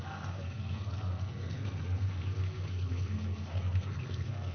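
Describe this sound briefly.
Chicken curry gravy simmering and bubbling in a kadhai on a gas stove as its water cooks off.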